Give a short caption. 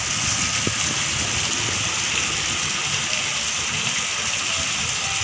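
Fountain spouts splashing water steadily into a swimming pool, a continuous hiss.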